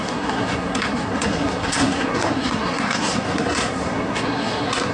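Clear plastic clamshell packaging handled in the hands, crackling with about half a dozen sharp, scattered clicks.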